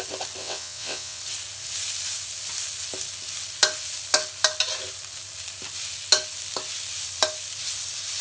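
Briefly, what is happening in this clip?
Aromatics (shiitake mushrooms, ginger and a garlic, pepper and coriander-root paste) sizzling in oil in a pan as they are stir-fried, with scattered clacks and scrapes of the spatula against the pan.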